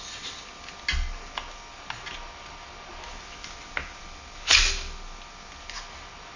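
Handling noise from a plastic DJI Avata drone being lifted out of its moulded box tray and turned over in the hands: scattered clicks and knocks of plastic, with a louder bump and brief rustle about four seconds in.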